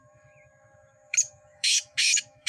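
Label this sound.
black francolin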